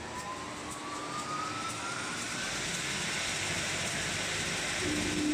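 Wide-belt sanding machine (MTOOLS MTWBS1300R-R) starting up: one motor spins up with a rising whine, and the machine's running noise builds steadily. About four and a half seconds in, another motor switches on, adding a louder steady hum and a second rising whine.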